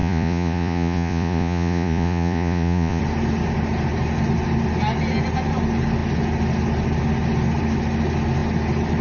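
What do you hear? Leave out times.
A boat's engine idling, an unbroken steady hum that holds the same pitch throughout.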